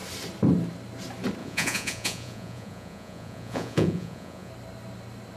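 A dull thump, then a quick run of sharp clicks, then a second thump, over a steady low hum. The first thump is the loudest.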